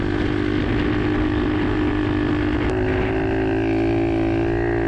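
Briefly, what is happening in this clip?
Pit bike engine pulling under way.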